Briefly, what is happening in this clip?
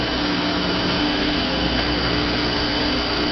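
Steady electrical hum and hiss, with several high steady whining tones and no distinct events.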